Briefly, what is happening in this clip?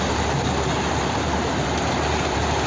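Steady, even engine noise from heavy vehicles and construction machinery running at the work site, with a constant low hum underneath and no distinct knocks or revs.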